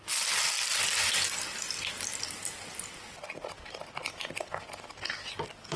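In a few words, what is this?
frying pan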